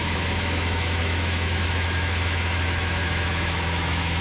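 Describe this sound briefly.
Diesel engine of heavy paving equipment running steadily with a constant low hum.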